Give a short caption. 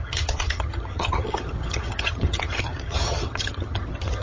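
Shell of a boiled egg being cracked and picked off by hand.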